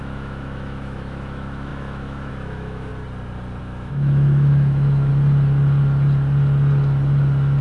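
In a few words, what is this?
UTV engine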